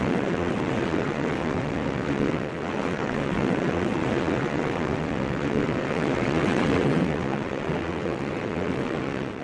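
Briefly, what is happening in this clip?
Sea waves washing ashore.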